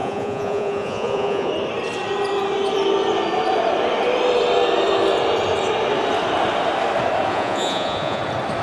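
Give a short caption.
A basketball being dribbled on a hardwood court, with shoes squeaking on the floor and players' voices echoing in the arena hall.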